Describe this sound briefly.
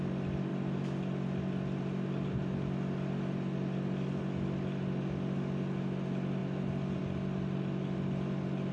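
Steady mechanical hum with a strong low drone and several fainter steady tones above it, unchanging in level.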